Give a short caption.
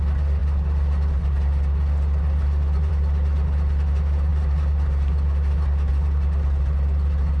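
Log truck's engine idling steadily, with a few sharp metal clanks as the side loader's arms are handled.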